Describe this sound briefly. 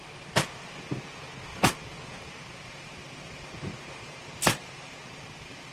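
Pneumatic staple gun firing single shots into upholstery fabric on a wooden frame.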